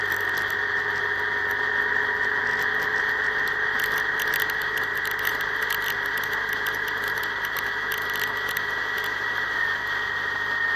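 Steady wind and road noise from a vehicle cruising at constant speed, picked up by a vehicle-mounted camera, with a steady high-pitched whine that drops slightly in pitch about nine and a half seconds in.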